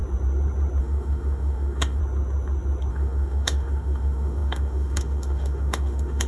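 Baby squirrel suckling milk from a feeding syringe, making small scattered wet clicks and smacks, over a steady low hum.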